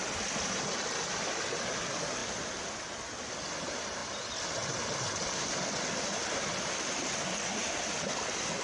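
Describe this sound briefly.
Small waves breaking and washing up a sandy shore.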